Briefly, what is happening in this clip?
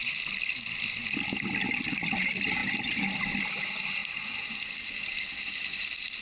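Underwater sound through a dive camera.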